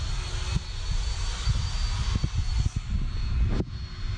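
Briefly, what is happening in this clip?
An engine running steadily under a loud rumbling hiss, with a thin steady high whine on top.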